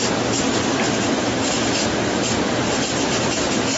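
Marker pen writing on a flip-chart paper pad: faint, irregular short scratchy strokes.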